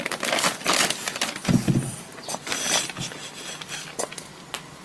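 Handheld camera handling noise over a workbench: scattered clicks and short rustles, with a sharp tick near the end.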